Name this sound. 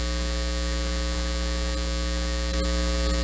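mains hum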